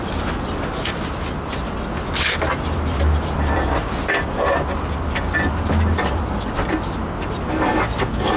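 Scattered light clicks and taps from measuring and marking out heavy steel angle with a tape measure, over a low steady hum.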